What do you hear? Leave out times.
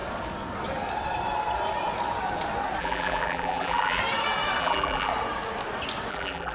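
Players' voices and shouts echoing in a large sports hall, with scattered thuds on the wooden floor.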